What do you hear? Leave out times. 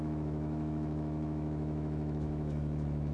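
Nissan 370Z's 3.7-litre V6 idling at the exhaust just after starting.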